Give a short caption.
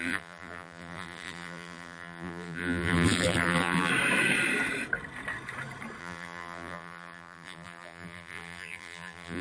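Scuba diver breathing through a regulator underwater.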